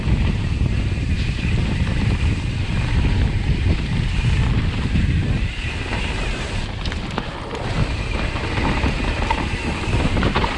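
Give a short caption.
Wind buffeting the microphone of a ride-mounted camera on a mountain bike descending a dirt singletrack. Under it, the tyres roll over dirt and dry leaves and the bike rattles over bumps.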